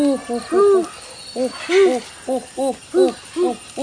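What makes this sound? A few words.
hooting call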